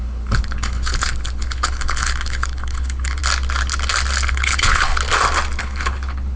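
Foil wrapper of a Panini Elite basketball card pack being torn open and crinkled by hand: a run of crackling tears and rustles for several seconds, over a low steady hum.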